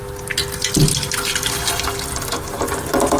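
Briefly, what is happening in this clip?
Thick blended kiwi-and-lime puree poured from a glass blender jug into a bread maker's nonstick baking pan.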